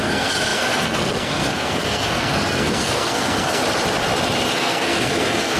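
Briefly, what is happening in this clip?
Sikorsky S-76 helicopter on the ground with its rotors turning: a loud, steady rush of turbine and rotor noise. A thin whine in it falls slowly in pitch as the rotors wind down.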